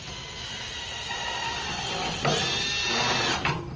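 Cordless drill driving a screw through a metal bracket into a wooden post: the motor runs steadily at first, then jumps louder and higher-pitched about two and a half seconds in, and stops shortly before the end.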